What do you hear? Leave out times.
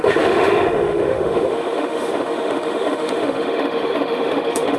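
Heng Long 1/16 T90 RC tank's sound unit playing a simulated tank engine idling, a steady buzzy engine note from the model's small speaker.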